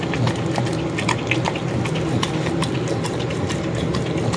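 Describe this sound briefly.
A large dog licking and lapping a wet meal of broth, rice and beans off a plate, with quick wet smacks and tongue clicks throughout.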